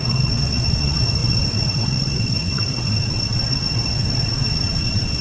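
Steady, high-pitched drone of an insect chorus, several shrill tones held without a break, over a low steady rumble.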